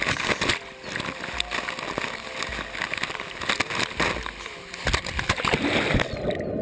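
Water rushing and splashing around a waterproof action camera as it plunges off the end of a water slide into the pool and goes under. About six seconds in, the sound turns dull and muffled, with the camera held underwater.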